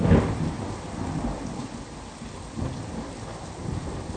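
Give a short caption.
Thunderstorm.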